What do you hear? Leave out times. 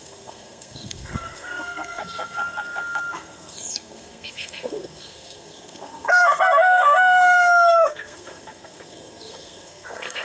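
Free-range chicken flock.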